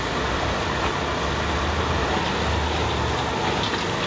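High-pressure gas wok burners under a street stir-fry stall, running with a steady low rumble and hiss.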